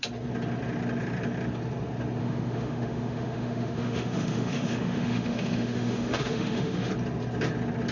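Electric motor of a workshop power tool switched on with a click, running at a steady hum for about eight seconds with a few light clicks over it, then stopping near the end.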